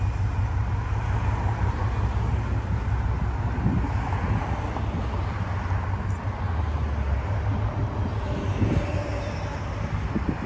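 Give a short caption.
City street traffic, with cars passing.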